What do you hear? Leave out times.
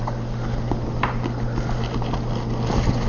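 Hand rummaging through a laptop bag: scattered clicks, knocks and rustles of cables and plastic power adapters being handled.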